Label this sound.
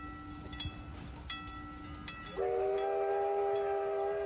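steam whistle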